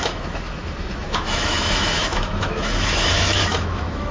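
ZOJE industrial sewing machine stitching a sports jersey, running in several short runs that start and stop, with a steady low hum underneath.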